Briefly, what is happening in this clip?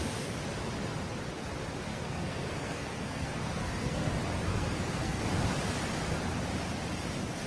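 Sea waves breaking and washing on the shore, a continuous surf noise that swells louder in slow surges several times.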